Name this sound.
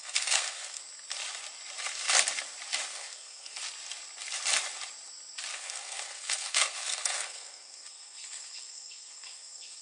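palm leaves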